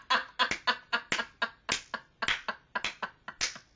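A person's sharp hand claps, about two a second, mixed with short breathy bursts of laughter.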